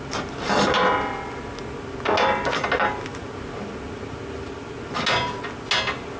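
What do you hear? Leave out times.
Hand ratchet wrench clicking as it turns the mounting bolts of a steel tractor grill guard.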